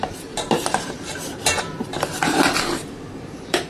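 Steel spoon scraping and clinking against a stainless steel grinder jar and steel bowl while scooping out thick ground urad dal paste: a few scattered scrapes and knocks, with one sharp clink near the end.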